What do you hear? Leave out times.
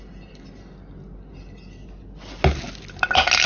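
Hands handling a vinyl collectible figure and its metal can on a table: scattered clicks, scrapes and light clinks.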